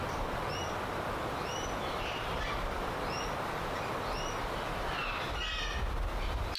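Other birds in the aviary chirping, a short arched chirp about once a second over a steady hiss, with a harsher call about five seconds in. Near the end, one sharp click: a training clicker marking the moment the eclectus parrot touches the target stick.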